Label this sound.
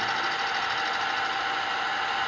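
milling machine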